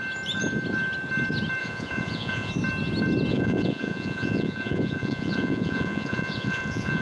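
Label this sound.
crossing bell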